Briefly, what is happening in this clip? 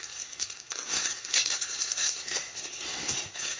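Clear plastic bag crinkling and rustling as hands work it open.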